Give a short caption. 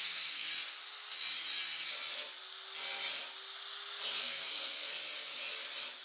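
Electric angle grinder grinding a weld bead flush along a sheet-steel patch-panel seam.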